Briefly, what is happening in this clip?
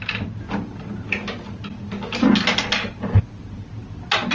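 Acoustic guitar being lifted and swung around overhead: irregular clicks, knocks and clatter from its body and strings being handled.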